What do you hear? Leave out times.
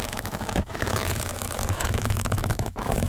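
A mesh scrub pad scrunched and rubbed directly on a microphone's grille.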